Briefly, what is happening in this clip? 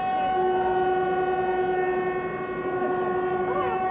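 Several military bugles holding a long call in parts, sounding together like a chord.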